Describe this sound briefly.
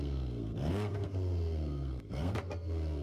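Ford Fiesta ST's turbocharged four-cylinder engine revved hard in repeated throttle blips.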